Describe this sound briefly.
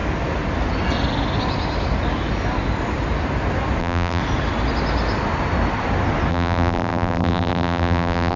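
Outdoor garden ambience: small birds chirping now and then over a steady low rumble.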